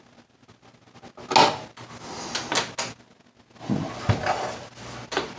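Hands working inside an opened rack unit's sheet-metal chassis: one sharp click about a second in, then scraping, rustling and a few light knocks as parts are handled.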